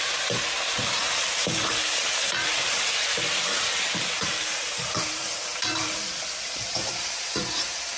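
Potato pieces sizzling as they fry in a metal wok, with a metal ladle stirring them and knocking against the pan about once a second, the sharpest knock about five seconds in.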